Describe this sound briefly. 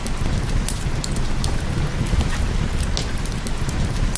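Fireplace crackling.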